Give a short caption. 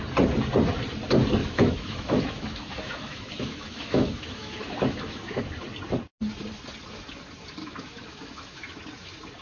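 Running water.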